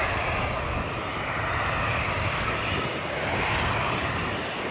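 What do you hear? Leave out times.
Boeing 787-9 jet engines running during the landing roll.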